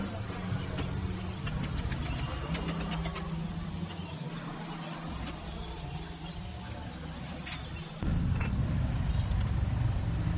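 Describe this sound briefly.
Low rumble of a motor vehicle engine running on the street, with scattered sharp metallic clicks of hand tools.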